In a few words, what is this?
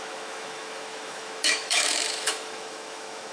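cookware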